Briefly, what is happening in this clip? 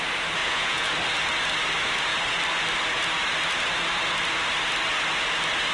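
Loud, steady hiss of static on the FPV video link's audio channel, with a faint steady hum under it.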